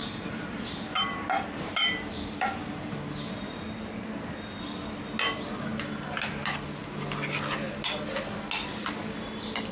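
Wooden spatula scraping cooked grated vegetables out of a non-stick pan into a glass bowl, with a run of sharp knocks and clinks of pan and utensils on the rims. About five seconds in, a metal spoon stirs the egg-and-vegetable mixture, clinking against the glass bowl.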